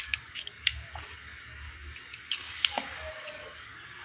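Sharp plastic clicks and knocks as a miniature circuit breaker is handled and turned over in the hand: a quick cluster of clicks in the first second, then two more about two and a half seconds in.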